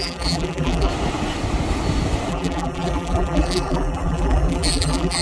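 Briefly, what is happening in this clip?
Express train's passenger coaches, hauled by a WAP-4 electric locomotive, rolling past: a continuous rumble and rattle of wheels on the rails.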